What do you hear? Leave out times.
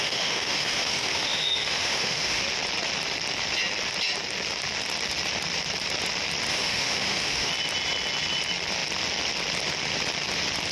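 Heavy rain pouring down steadily, a constant hiss of rain on the ground and surfaces.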